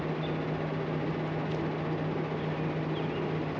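Diesel engine of a semi-truck running at idle: a steady hum with a constant low tone that drops away at the very end.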